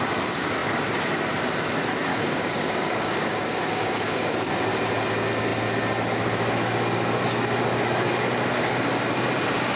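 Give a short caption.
Steady cabin noise inside a Volksbus 17-230 OD city bus driving on a wet road: a constant rush of engine, tyre spray and rain.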